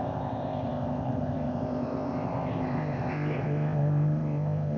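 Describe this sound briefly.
Dodge Ram pickup engine under heavy load pulling a weight-transfer sled.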